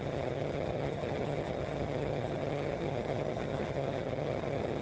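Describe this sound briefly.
Apollo Jet Star flexwing microlight trike's engine and pusher propeller running steadily in cruising flight, mixed with wind rush over the wing-mounted camera.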